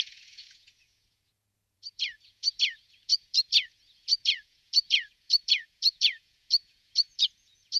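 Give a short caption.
Small songbirds chirping and trilling in quick runs of high, sharp notes. The singing comes in several separate stretches, broken by three short, fully silent gaps.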